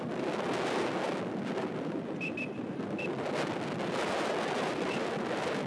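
Steady open-air ambience: a wash of wind on the microphone with distant traffic. A few faint short high peeps sound around the middle.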